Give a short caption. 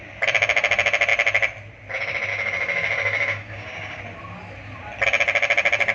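Homemade battery-powered welder's rod electrode arcing against the clamped workpiece.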